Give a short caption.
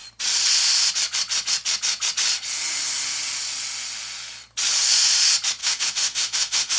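Breath passing through a Breath Builder's straw in two cycles: a long steady inhale.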